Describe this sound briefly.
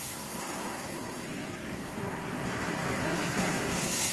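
Vacuum cleaner running with a crevice tool worked back and forth over plush carpet, the suction noise swelling and fading with each stroke.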